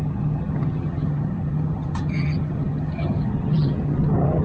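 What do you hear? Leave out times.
Tohoku Shinkansen bullet train running at speed, heard from inside the passenger car.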